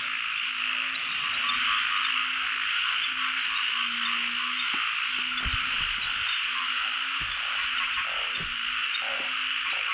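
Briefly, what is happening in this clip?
Breeding chorus of narrow-mouthed frogs (อึ่ง) calling all over a pond: a dense, steady chorus.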